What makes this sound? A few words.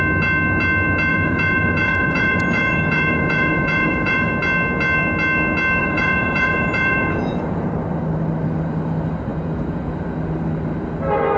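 crossing bell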